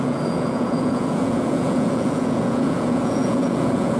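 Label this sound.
siren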